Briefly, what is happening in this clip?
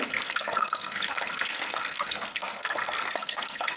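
A thin stream of water running steadily from a kitchen mixer tap and splashing into the sink, with small irregular splashes as a cat drinks from the stream.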